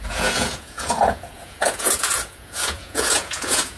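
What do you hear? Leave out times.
Small plastic paint pots being handled on a cutting mat.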